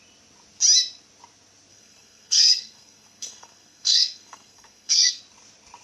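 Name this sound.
finch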